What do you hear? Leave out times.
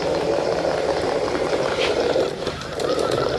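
Small geared DC motors of a battery-powered robot car, driven through an L298N motor driver, running with a steady whine.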